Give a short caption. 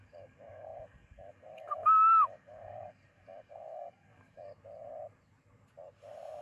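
Doves cooing.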